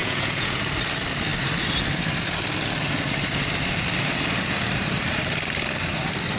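Small go-kart engines running steadily at an even pitch, a kids' kart being driven with the accelerator held down.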